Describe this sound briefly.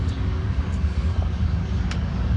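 Engine and road noise of a moving vehicle.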